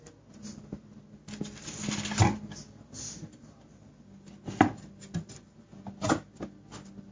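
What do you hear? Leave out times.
Handling noise of a small steel pocket pistol and a wooden box.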